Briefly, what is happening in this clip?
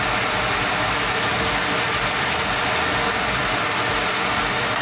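Meat slices and onions sizzling steadily in a nonstick wok, with a few light clicks of a spatula against the pan.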